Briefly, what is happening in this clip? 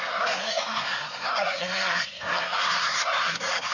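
A flock of white domestic geese honking, many calls overlapping with no pause.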